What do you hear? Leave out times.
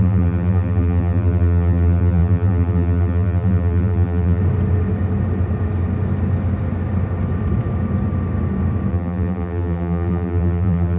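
Mercedes-Benz Tourismo coach on the move, its diesel engine and road noise heard from inside the cabin as a steady low rumble.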